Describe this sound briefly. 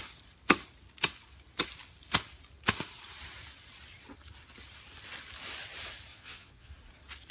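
Tall grass rustling as it is grabbed in handfuls.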